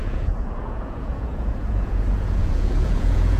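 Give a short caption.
City street traffic: a steady low rumble of passing cars.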